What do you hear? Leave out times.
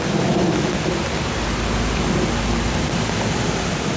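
Thunderstorm: steady rain.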